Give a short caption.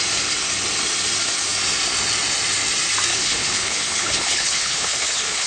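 Kitchen tap running steadily into a stainless steel sink, with an African grey parrot splashing and flapping under the stream.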